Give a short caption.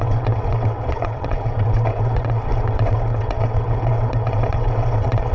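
Bicycle rolling over a concrete path, heard through a handlebar-mounted GoPro Hero 4: a steady rumble and rattle from the tyres and the mount, with frequent small knocks from bumps and slab joints.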